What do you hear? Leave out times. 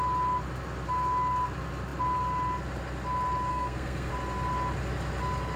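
Crawler bulldozer's diesel engine running steadily.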